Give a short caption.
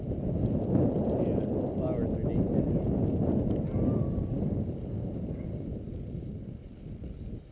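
Wind buffeting a bicycle-mounted camera's microphone together with tyre rumble over paving stones while riding.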